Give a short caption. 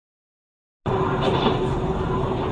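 Road and engine noise inside a moving car, picked up by a dashcam, with a steady hum and voices.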